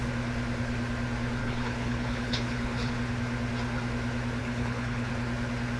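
Steady low mechanical hum, unchanging throughout, with two faint ticks a little under halfway through.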